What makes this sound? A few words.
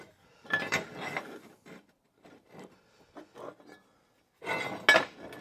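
grinder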